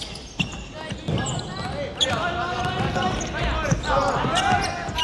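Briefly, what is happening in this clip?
Basketball game sounds on an indoor hardwood court: a ball bouncing on the floor amid voices calling out across the court, with several brief breaks where the sound jumps between moments of play.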